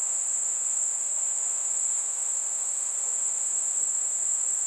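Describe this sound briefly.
Crickets trilling in one steady, unbroken high-pitched drone.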